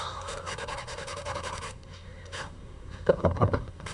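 Posca paint marker being primed, its nib pumped against paper: soft scratchy noise, then a quick run of short taps about three seconds in.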